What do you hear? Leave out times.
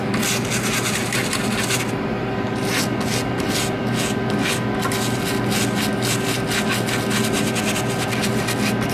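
Toothbrush bristles scrubbing a corroded laptop motherboard soaked in foaming bathroom cleaner, a continuous scratchy rubbing made of many short back-and-forth strokes. The scrubbing is lifting corrosion from water damage off the board.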